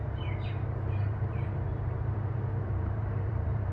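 Steady low background hum, with a few faint short chirps in the first couple of seconds.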